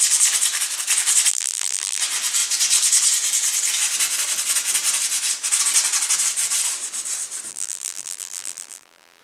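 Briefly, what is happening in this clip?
Small brass wire brush scrubbing the bare metal body of a model car, clearing off paint loosened by paint remover.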